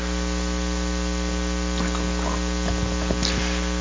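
Steady electrical mains hum, a stack of low buzzing tones, running loud through the sound system. A few faint clicks and knocks come as the podium microphone is handled, the sharpest at the very start.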